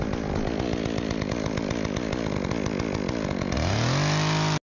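Two-stroke chainsaw cutting through a limb, its engine running low and uneven under the load of the cut. Near the end it revs up to a steady higher pitch, running free, then the sound cuts off suddenly.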